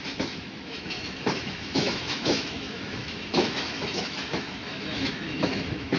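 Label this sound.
train wheels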